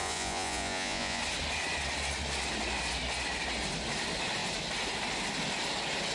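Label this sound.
train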